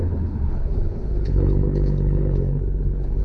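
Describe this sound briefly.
Audi RS4 (B9) twin-turbo V6 through a Milltek non-resonated sports exhaust, heard right at the tailpipe: running along at speed under heavy wind and tyre noise, the engine note falling as the car slows.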